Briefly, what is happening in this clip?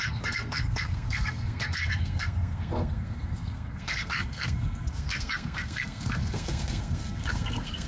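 Ducks quacking in quick runs of short calls.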